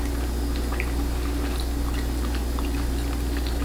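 Chewing of a soft jam-and-chocolate sponge biscuit: faint, irregular mouth clicks over a steady low hum.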